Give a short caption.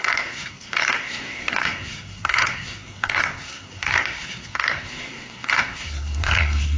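Plastic oil filter housing cap of a Ford Fusion Sport being spun down its threads by hand.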